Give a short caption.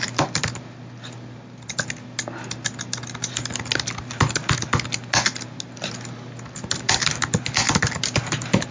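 Typing on a computer keyboard: three runs of quick keystrokes with short pauses between them, over a faint steady hum.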